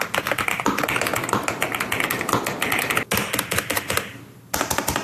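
Lofree Flow 2 mechanical keyboard with PBT double-shot keycaps being typed on: a fast, dense run of key clicks, breaking off briefly twice in the last couple of seconds before more key presses.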